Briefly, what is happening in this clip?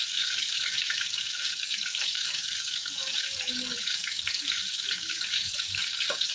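A red snapper head frying in hot oil in a wok: a steady, dense sizzle of fine crackles.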